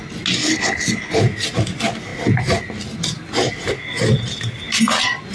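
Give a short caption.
A thin bamboo stick scraping and poking inside a bamboo tube in short, irregular strokes, digging out tightly packed namsing (fermented dried-fish paste).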